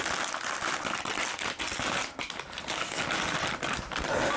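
A packet of wet wipes being handled, the wrapper and wipe crinkling and rustling in quick, irregular bursts.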